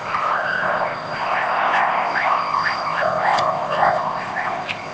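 A pack of hunting dogs barking and yelping, many short overlapping barks that go on without a break.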